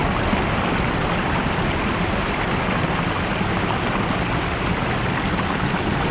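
Steady rushing of flowing river water, with no distinct events.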